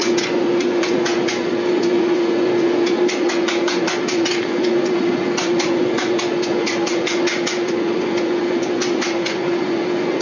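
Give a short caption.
Hammer blows on a red-hot steel knife blade lying on an anvil.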